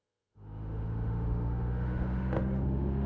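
Motorcycle engine running steadily at a cruise, with a rush of wind and road noise; it starts suddenly about half a second in.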